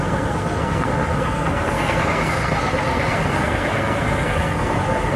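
Engines idling steadily.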